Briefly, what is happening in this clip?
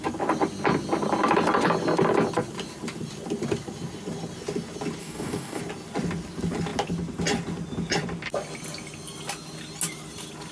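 Handling noise: scattered light clicks and rubbing.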